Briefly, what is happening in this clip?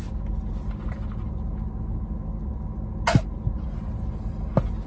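Paper food packaging rustling and a plastic squeeze sauce bottle being handled, with a few sharp clicks, over a steady low rumble inside a car.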